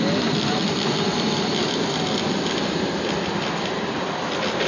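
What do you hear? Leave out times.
Miniature railway passenger train running past close by: a steady rumble of its wheels on the track, with scattered clicks.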